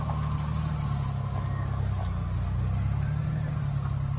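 Jeep TJ Wrangler Rubicon's 4.0-litre inline-six running steadily at a low, even pitch as the Jeep crawls slowly over a rocky trail.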